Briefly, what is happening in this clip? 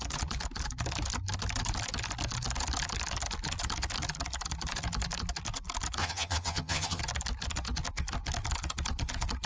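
Computer keyboard typing.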